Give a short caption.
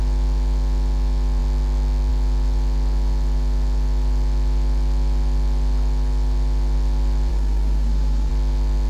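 Steady low electrical mains hum with a row of fainter steady tones above it, unchanging throughout.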